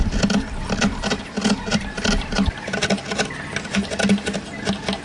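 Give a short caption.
Wood chisel being pushed by hand through timber. Irregular sharp clicks and cracks come as the blade cuts the fibres and chips split off, in busy runs with quieter pauses between.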